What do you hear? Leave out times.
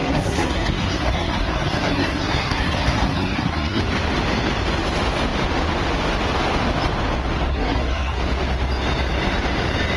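Autorack freight cars rolling past close by: a steady rumble of steel wheels on rail, with faint high wheel squeal in the later part.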